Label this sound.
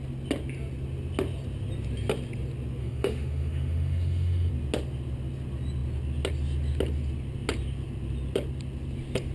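tapping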